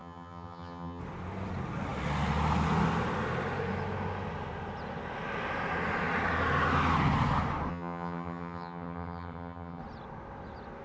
La circulation dans Cusy zone 30km/h, voitures thermiques, hybride, camion, motos, vélo, vélo électrique, toujours quelques moineaux pour piailler.
Auvergne-Rhône-Alpes, France métropolitaine, France, 2 August